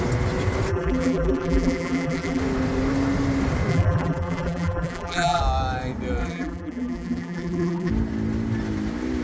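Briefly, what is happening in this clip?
Side-by-side UTV engine running steadily over the rumble of tyres on a dirt trail.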